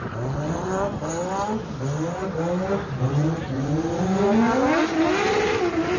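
Nissan Silvia S13 drift car doing donuts, its engine revving up and down in quick rises and falls with one longer climb near the end, over tyre squeal as the rear wheels spin.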